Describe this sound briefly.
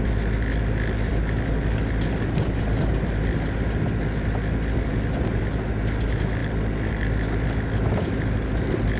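Land Rover 4x4 engine running steadily as it drives slowly along a rutted grass track, with frequent short knocks and rattles from the vehicle bouncing over the ruts.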